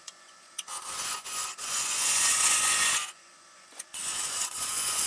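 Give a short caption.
Hand-held turning tools cutting a spinning log blank on a wood lathe. Early on the tool meets the uneven, bark-covered surface in many short, rapid bursts of scraping. Later, on the rounded blank, the cuts run in longer, steadier stretches with sudden breaks between them.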